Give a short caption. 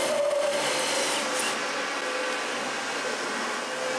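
A steady electric motor hum with a constant whine, unbroken throughout.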